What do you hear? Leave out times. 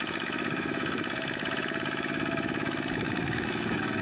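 Single-cylinder diesel engine of a Kubota RT140 walking tractor (power tiller) running steadily under load as it hauls a rice-laden trailer through mud.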